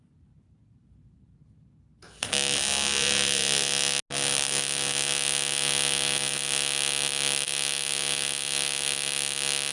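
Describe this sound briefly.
AC TIG welding arc on aluminum pipe, from an Eastwood TIG 200, buzzing steadily with a high hiss.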